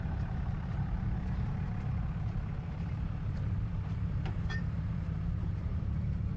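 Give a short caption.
A vehicle engine idling in a steady low rumble.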